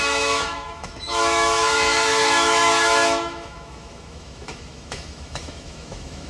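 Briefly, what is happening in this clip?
Railroad passenger coaches rolling past, their wheels clicking over the rail joints.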